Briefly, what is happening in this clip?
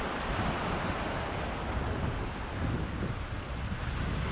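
Small surf breaking and washing over a rocky shoreline, with wind buffeting the microphone.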